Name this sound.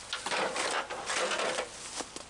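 footsteps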